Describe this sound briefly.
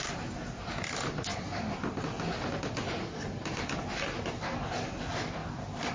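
Small scattered clicks and taps of wooden handle pieces being handled and fitted against a table tennis blade's handle in a wooden clamp.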